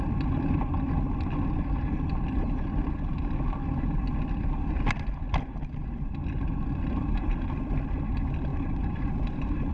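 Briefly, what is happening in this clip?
Steady rumble of wind on the microphone and bicycle tyres rolling over a gravel path.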